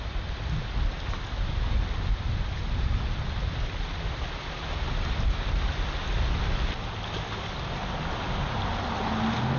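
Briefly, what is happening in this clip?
Wind gusting on the microphone, a heavy rumble over a steady hiss.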